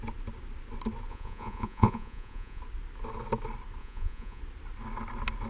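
A cat brushing and nosing against a trail camera right at its microphone: irregular scuffs, rustles and taps on the casing, with a sharper knock a little over one and a half seconds in and another near the end.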